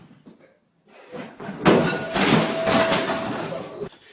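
A person swinging on a dance pole crashes down with a sudden loud impact about two seconds in, followed by about two seconds of noisy scuffling that fades out.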